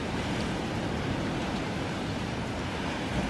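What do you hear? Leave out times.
Sea surf surging and churning through a narrow rock surge channel.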